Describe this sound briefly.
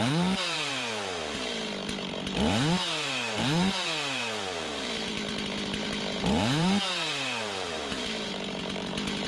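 Stihl MS260 Pro two-stroke chainsaw idling.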